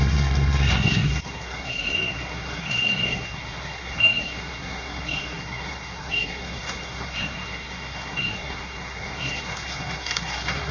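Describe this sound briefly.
Machine engine, most likely the cherry picker's, running steadily.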